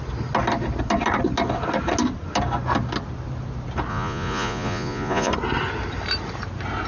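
Combination wrench clinking on the nut of a sway bar link as it is worked: a run of light metallic clicks over the first three seconds, then one more about five and a half seconds in.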